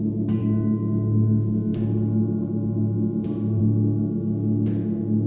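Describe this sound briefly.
Seven-metal Tibetan singing bowls ringing together in a deep, pulsing drone.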